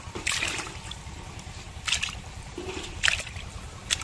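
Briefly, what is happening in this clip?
Raw chicken pieces being washed by hand in water.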